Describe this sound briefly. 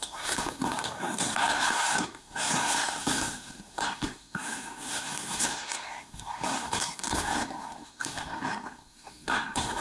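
Cardboard box and clear plastic packaging tray being handled and opened: irregular rustling, scraping and crinkling with a few sharp plastic clicks and snaps.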